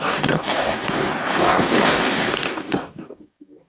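Camera handling noise: the camera rustling and scraping against soft material while being moved, then a single sharp knock about three seconds in, after which it falls quiet.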